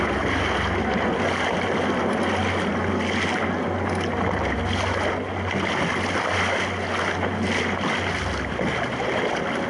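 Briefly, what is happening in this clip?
Water splashing and rushing along the hull of a small sailing dinghy driving through choppy waves, in irregular slaps, with wind gusting on the microphone.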